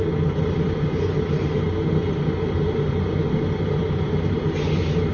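Steady low hum of machinery in the background, with a faint short rustle about five seconds in.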